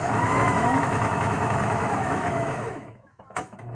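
Electric sewing machine stitching at a steady speed for about three seconds, its motor whining at one pitch, then stopping; a sharp click follows shortly after.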